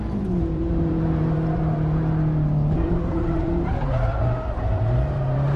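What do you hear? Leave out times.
Nissan 240SX S13's engine held high in the revs while drifting, with the tyres skidding.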